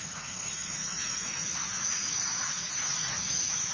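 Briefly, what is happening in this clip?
A steady, high-pitched insect chorus.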